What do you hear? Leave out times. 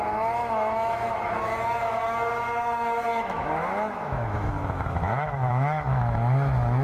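Polaris two-stroke twin snowmobile engine run hard, revving up and falling off again and again as the sled turns and accelerates, its pitch climbing steeply several times, with short drops when the throttle is let off.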